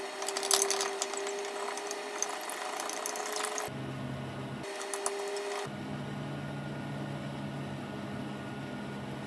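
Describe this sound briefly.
Small clicks and taps from food being handled and dropped into a foil loaf pan, over a steady faint room hum.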